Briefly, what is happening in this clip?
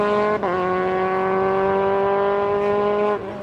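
Rally car engine at full throttle accelerating away, pitch climbing.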